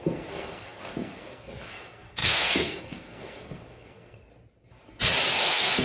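Gravity-feed HVLP spray gun hissing as it sprays clear coat: one short burst about two seconds in that fades away, then a loud steady hiss of continuous spraying from about four and a half seconds in.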